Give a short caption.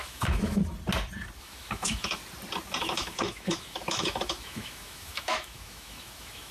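Irregular metal-on-metal clinks and taps around a metal lathe's tool post as the threading tool is adjusted square to the work with a thread gauge.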